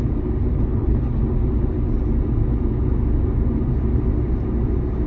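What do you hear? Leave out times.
A Dacia car driven at a steady speed, heard from inside the cabin: its engine hum and tyre and road noise blend into an even low rumble.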